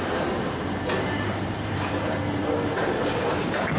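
Bowling alley din: a steady low rumble of balls rolling, with sharp clatters from other lanes. Near the end comes a thud as a bowling ball is laid down on the lane and starts rolling.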